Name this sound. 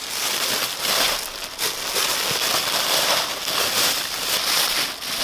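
cloth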